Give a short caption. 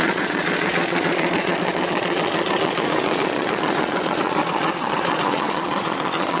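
Corvette C6.R race car's V8 engine idling with a steady, loud note.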